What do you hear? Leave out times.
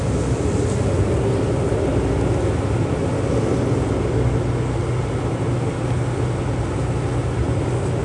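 Steady running noise heard inside an Alstom Coradia LINT 54 diesel railcar under way. It is a low, even drone from its underfloor diesel engine with the rumble of wheels on the rails.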